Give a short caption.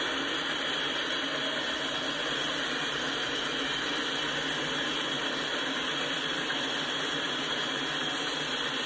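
Enclosed autorack freight cars rolling past at speed, a steady rush of steel wheels on rail.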